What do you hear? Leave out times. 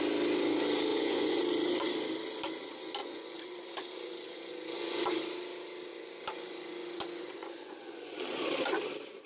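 A machine runs steadily and loudly.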